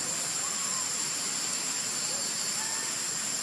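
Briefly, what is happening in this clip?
Steady high-pitched drone of insects.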